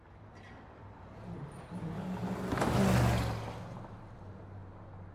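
Muscle car speeding past on a highway: the engine and tyre noise grows louder, peaks a little past halfway, then fades as it moves away.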